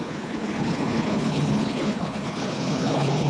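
Road traffic passing close by: a steady rush of engine and tyre noise that swells a little near the end.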